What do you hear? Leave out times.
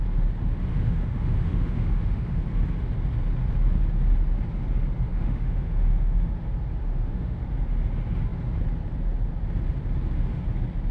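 Wind rushing through the open windows of a moving Jeep Wrangler, heard inside the cabin as a heavy, unsteady low rumble along with the noise of the vehicle on the road.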